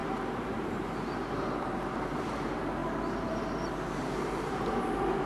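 Steady hum and hiss of the building's air conditioning, with no sudden sounds.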